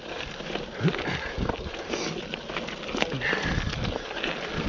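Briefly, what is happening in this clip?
Mountain bike rolling over a rough trail: tyre noise with irregular knocks and jolts from the bike, and wind on the action camera's microphone.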